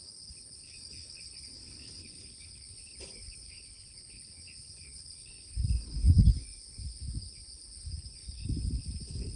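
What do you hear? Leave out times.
Steady high-pitched chorus of insects in a summer meadow, with low rumbling gusts of wind on the microphone a few times.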